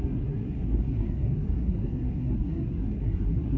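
Steady low rumble of a jet airliner's cabin in flight: engine and airflow noise heard from a window seat.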